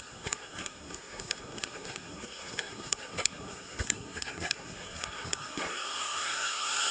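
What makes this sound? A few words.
footsteps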